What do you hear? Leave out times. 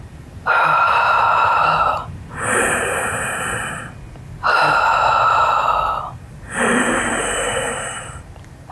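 A woman breathing audibly through a held Pilates chest lift: slow, even breaths that alternate louder and softer.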